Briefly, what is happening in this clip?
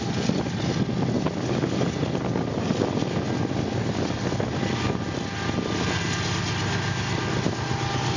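Union Pacific diesel locomotives hauling a coal train across a steel railway bridge, their engines running with a steady loud drone as the lead units pass close by.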